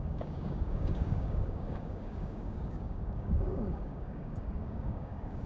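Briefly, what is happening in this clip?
Water sloshing and lapping against a small boat's hull on choppy water, with a low rumble of wind on the microphone.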